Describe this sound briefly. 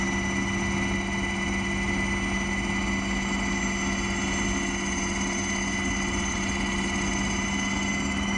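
Steady engine drone heard from on board a flying aircraft: a constant low hum under a high whine, with no change in power.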